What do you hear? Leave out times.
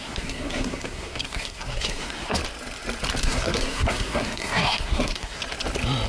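Downhill mountain bike riding fast over a rough dirt trail: tyres rolling on dirt and roots with a steady rumble, and the frame, chain and suspension knocking and rattling over the bumps and jumps, many sharp clacks scattered throughout.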